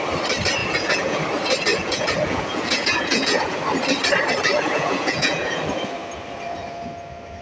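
Coaches of an Indian Railways express train running past, steel wheels clacking over the rail joints over a steady rumble. The sound dies away as the last coach recedes, about six seconds in. A faint steady tone sets in near the end.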